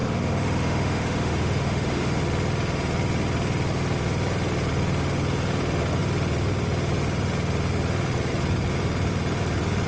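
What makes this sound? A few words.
boat engine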